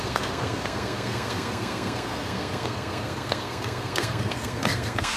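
Steady low rumble of a vehicle engine with road noise, and a few faint clicks. Just before the end the rumble drops away and a brighter hiss takes over.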